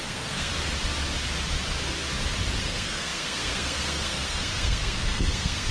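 Strong wind buffeting the microphone: a gusty low rumble over a steady hiss, easing about three seconds in and gusting harder again near the end.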